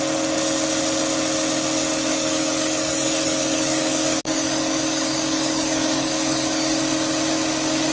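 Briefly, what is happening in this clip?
Chinese mini lathe running steadily at about 760 rpm, with a constant motor and gear whine, while a solid carbide boring bar bores a hole in 316 stainless steel.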